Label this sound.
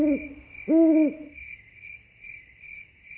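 owl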